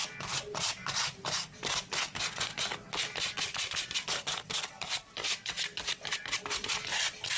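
Light hand-sanding with sandpaper over a painted, patinated candlestick, in quick back-and-forth scraping strokes, several a second. The sanding is distressing the top coat to bring out the white beneath.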